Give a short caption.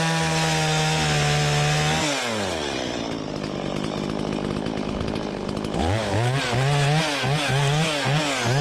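Stihl MS 170 30 cc two-stroke chainsaw revving to full throttle in several bursts as it cuts through a small fir log, dropping back to idle between cuts.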